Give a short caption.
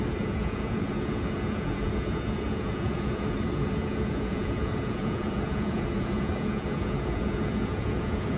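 LNER Azuma high-speed train passing through the station without stopping.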